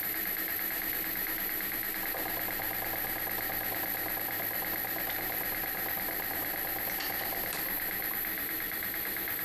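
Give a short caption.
A metalworking machine tool running steadily while cutting metal.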